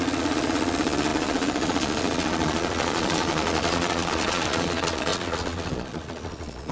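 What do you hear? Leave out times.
Hotpoint front-loading washing machine's universal brush motor, wired straight to a variac at overvoltage, spinning the unbalanced drum flat out. The whole machine rattles and bangs in a fast, continuous racket over a high motor whine.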